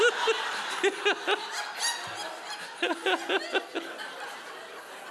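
Laughter: three bursts of quick 'ha-ha' pulses, about five a second, dying away over the last couple of seconds.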